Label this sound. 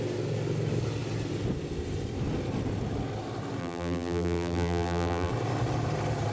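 lawn mower engine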